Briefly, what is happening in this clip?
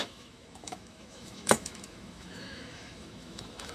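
Clicks and light clatter of small hard objects being handled.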